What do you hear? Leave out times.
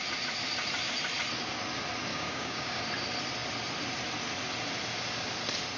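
A drill press runs with its twist bit boring into a brake caliper's worn slide-pin hole, metal on metal.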